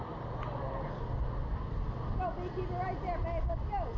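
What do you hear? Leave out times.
Indistinct voices calling out across a youth baseball field over a steady low rumble.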